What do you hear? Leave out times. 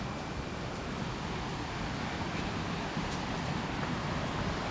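Steady rush of stream water.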